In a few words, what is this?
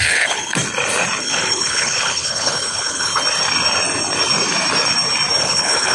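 handling noise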